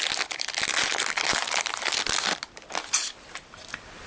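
Foil Yu-Gi-Oh booster pack being torn open and its wrapper crinkled. A dense crackling lasts about two and a half seconds, with one more short crackle a little later, then it goes quiet.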